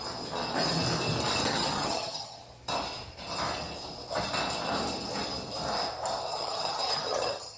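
Kittens scampering on a hardwood floor while batting a small cat-toy ball that jingles as it rolls. The rattling and paw taps come and go irregularly.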